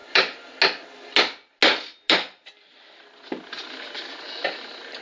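Hammer striking a round-tipped steel punch six times in quick succession, about two and a half blows a second, driving the link arm pin out of a Weihrauch HW95 air rifle's action. Faint handling sounds follow.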